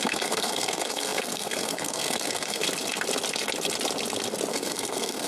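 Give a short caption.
Steady rain falling on shallow standing water, an even hiss dotted with many separate drop splashes.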